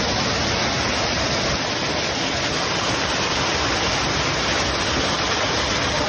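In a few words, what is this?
running water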